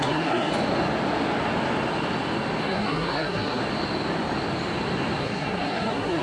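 Steady jet aircraft noise on an airport apron: an even rumbling hiss with a faint high whine.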